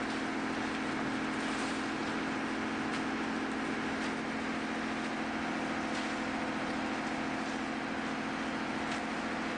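An engine running steadily, a low even drone, with faint scrapes and clicks over it.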